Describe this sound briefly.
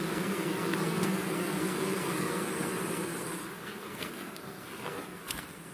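Honeybees buzzing around the entrance of a new hive that their colony has just been moved into from a swarm trap.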